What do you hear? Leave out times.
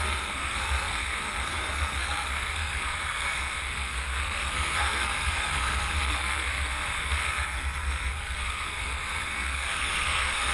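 Wind buffeting the microphone of a small racing vehicle moving fast down a paved road, a steady low rumble under a broad rushing hiss of wind and road noise.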